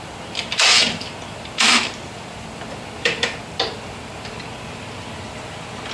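Two loud, sharp clicks about a second apart, then three fainter clicks in quick succession.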